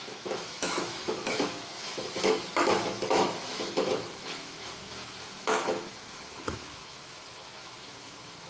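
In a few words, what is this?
spatula stirring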